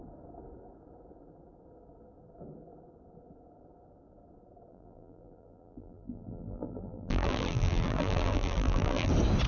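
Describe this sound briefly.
Mountain bike tyres rolling over a dirt and rock trail.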